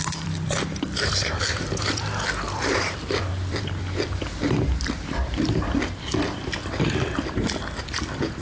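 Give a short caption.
Close-up eating noises of people eating rice by hand: irregular chewing and mouth clicks over a low steady hum.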